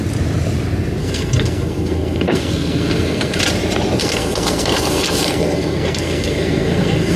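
Car engine idling, heard inside the cabin as a steady low hum, with scattered light clicks and one sharp knock about two seconds in.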